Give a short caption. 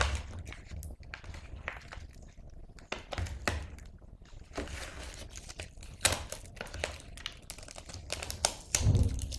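A small homemade bag being opened by hand: irregular crinkling and tearing, with occasional low thumps.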